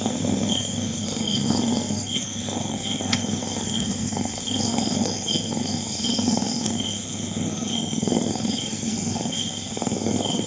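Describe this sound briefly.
Domestic cat purring while her kittens nurse, a low steady purr that swells and fades in an even rhythm.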